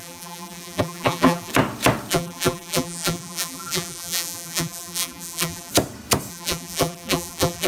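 Chef's knife chopping garlic on a plastic cutting board: a steady run of sharp knocks, about three a second, starting after a pause of about a second and a half.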